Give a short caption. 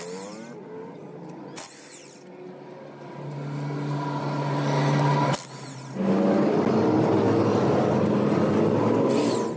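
Impact wrench running in several long bursts on the pinion flange nut of a truck differential, with sharp metal clicks and clinks in the quieter gaps between.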